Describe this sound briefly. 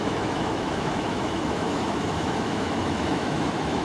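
Sprinter diesel multiple unit running past close by on the rails.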